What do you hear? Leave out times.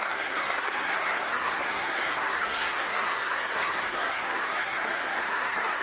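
Audience applauding.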